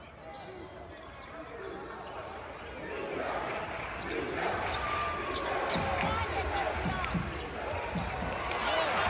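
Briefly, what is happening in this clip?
Basketball dribbled on a hardwood court with sneakers squeaking, over the chatter of an arena crowd.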